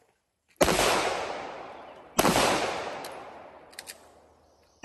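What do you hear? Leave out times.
A Canik 9mm pistol fired about sixteen times.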